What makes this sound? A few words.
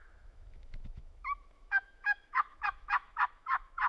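turkey call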